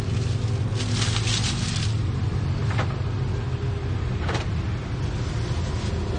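Steady low rumble of street traffic, with a few short clicks from handling at the cart.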